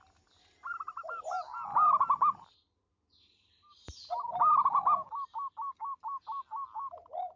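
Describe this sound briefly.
Zebra dove (perkutut) singing.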